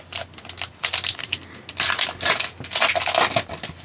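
A hockey card pack's wrapper being torn open and crinkled by hand, in three crackly bursts about a second apart, the last two loudest.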